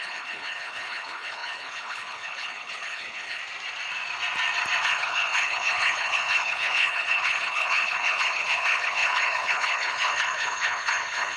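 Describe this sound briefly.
Model railway trains running on the layout.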